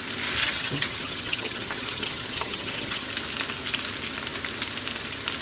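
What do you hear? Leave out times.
Fusilli pasta and chicken sizzling in a hot non-stick frying pan: a steady frying hiss with scattered small pops while it is stirred with a spatula.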